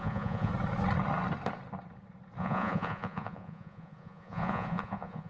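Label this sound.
car exhaust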